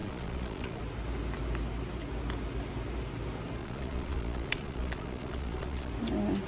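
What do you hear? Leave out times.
Steady low hum of garage fans, with scattered light taps and paper rustles as a foam ink dauber is dabbed along paper edges.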